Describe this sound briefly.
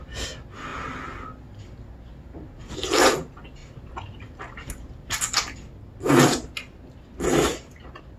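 A person slurping thick udon noodles out of hot broth.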